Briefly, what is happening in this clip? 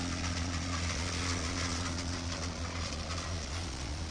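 Tractor-driven Chakradhar thresher running under load as dried bean plants are fed into its drum, with the tractor's diesel engine running steadily.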